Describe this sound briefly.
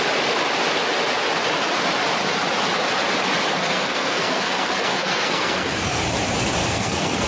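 A rocky forest stream flowing, a loud, steady rush of water.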